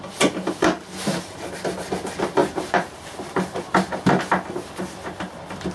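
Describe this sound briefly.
Wood scraping and rubbing from hand tools working pine boards, in runs of short rasping strokes.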